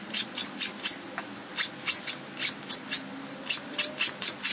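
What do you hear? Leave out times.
Milling machine with a roughing end mill cutting a steel block under coolant.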